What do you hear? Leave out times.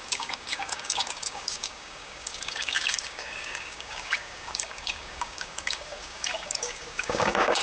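Thin engine oil, heavily diluted with gasoline, dribbling in a thin stream into a plastic drain pan: a run of quick drips and patters.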